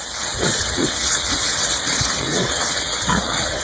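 Hereford piglets grunting in a few short, low grunts while they root about, the clearest near the end, over a rustling crackle of dry straw and dirt.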